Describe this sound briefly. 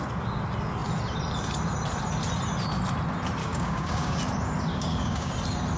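Outdoor ambience.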